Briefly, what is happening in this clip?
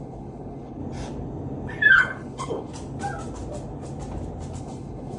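A dog whimpering, begging for food.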